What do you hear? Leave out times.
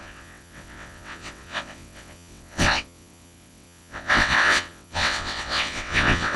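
Close handling noise on an action camera.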